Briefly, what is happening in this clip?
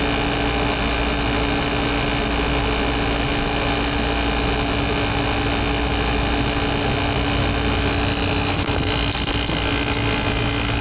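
Steady background hum with a constant tone and an even hiss, like a fan or mains hum.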